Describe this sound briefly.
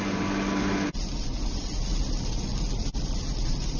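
Car driving at highway speed, heard from inside the cabin: a steady drone of road and engine noise with a low hum.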